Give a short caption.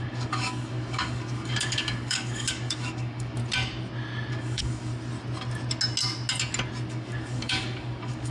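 Irregular sharp metallic clicks and clinks as a wrench turns a quarter-inch bolt that presses against the back of a rusted rear brake rotor, forcing it off the hub. This is the sound of the rust between rotor and hub breaking free. A steady low hum runs underneath.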